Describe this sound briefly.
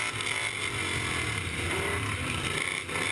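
Outlaw-class racing lawn mower engine running hard, heard from on board the mower, its pitch rising and falling as the driver works the throttle through the turns, mixed with the engines of other racing mowers running close by.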